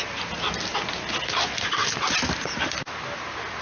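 A dog breathing hard close by in short, irregular puffs, cut off suddenly about three seconds in.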